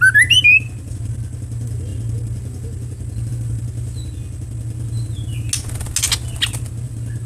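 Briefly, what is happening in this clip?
White-rumped shama calling.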